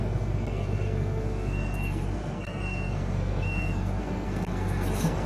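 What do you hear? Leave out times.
Kubota compact track loader's diesel engine running steadily while it pushes dirt with its bucket.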